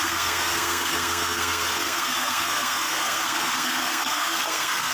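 Malpuas deep-frying in hot refined oil in a kadai, a steady sizzling hiss.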